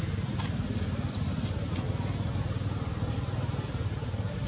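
A steady low rumble with three brief high chirps: one at the start, one about a second in and one past three seconds, and a few faint clicks.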